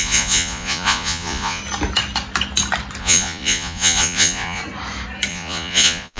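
A metal fork beating eggs with chopped onion and coriander in a ceramic plate: quick, irregular clicks of the fork striking the plate, about four or five a second, stopping abruptly near the end.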